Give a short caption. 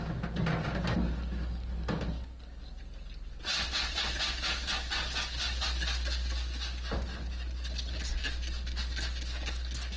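Plastic trigger spray bottle squirting water into a hot oven, a rapid run of spritzes that slows to scattered squirts, misting the oven to make steam for the bread's crust.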